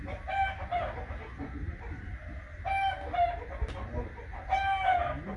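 Chickens clucking, three short calls spaced a couple of seconds apart, over faint background noise.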